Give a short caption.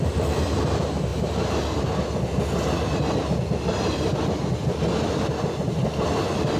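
WDP4D diesel locomotive sounding its horn in two long blasts.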